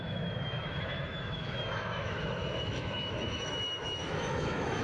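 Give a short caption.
Turkish Air Force F-16 jet on landing approach with its gear down.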